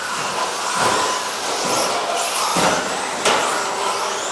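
13.5-turn brushless electric RC stadium trucks racing on carpet, their motors whining up and down with the throttle. Three sharp knocks come about one, three and three and a half seconds in.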